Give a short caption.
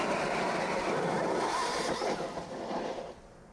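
Battery-electric Traxxas Maxx RC monster truck making repeated high-speed passes through slush and a large puddle. Each pass brings a surge of motor whine and the hiss and splash of water spray, several times over with quieter gaps between.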